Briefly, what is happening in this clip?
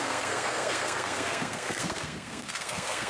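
Shallow river riffle rushing steadily over stones.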